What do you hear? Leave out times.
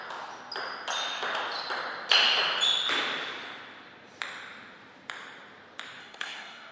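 Table tennis rallies: the celluloid ball clicking back and forth off the paddles and table in a quick, even beat, each click ringing briefly in the hall.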